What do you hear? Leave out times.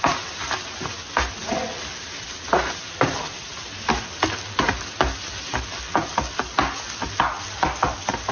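Nylon spatula tapping and scraping in a non-stick frying pan as chopped capsicum, onion and tomato are stirred.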